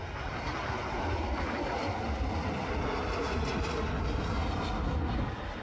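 Jet engine noise from a Boeing 747-8 freighter's four GEnx turbofans as the aircraft flares and touches down, growing louder and then easing off near the end, with wind buffeting the microphone.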